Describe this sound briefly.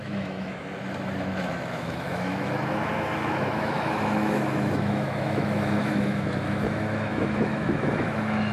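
Hustler Super Z zero-turn mower's engine running steadily while mowing tall, dry grass.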